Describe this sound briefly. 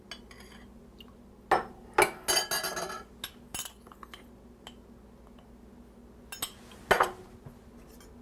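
A small metal whisk clinking against a small glass bowl while mixing a flour-and-broth slurry for gravy.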